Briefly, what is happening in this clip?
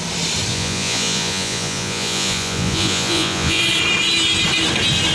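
Compressed-air paint spray gun hissing steadily as it sprays, over street traffic. Vehicle horns toot several times.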